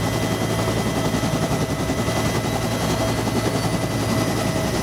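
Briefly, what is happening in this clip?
Bell UH-1B Huey helicopter running, heard from inside its cabin at the open door: the steady whine of its Lycoming T53 turbine over the fast, even beat of the two-bladed main rotor.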